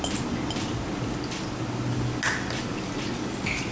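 Fork working canned tuna out of its tin into a glass bowl: faint handling with a few light clinks of metal on tin and glass, the sharpest about two and a half seconds in.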